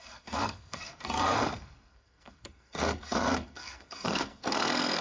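Cordless drill driving screws into wooden fence boards, in four short runs of about a second each.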